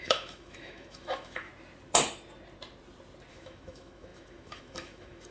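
Scattered light knocks and taps of a spatula and hands working minced chicken out of a plastic food processor bowl and around its blade, with one sharper knock about two seconds in.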